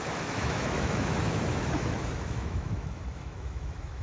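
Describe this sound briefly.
Ocean surf.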